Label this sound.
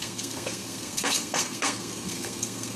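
chopping, wok stirring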